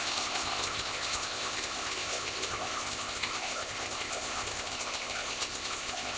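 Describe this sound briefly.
Shallow forest creek trickling over rocks: a steady, faint wash of running water.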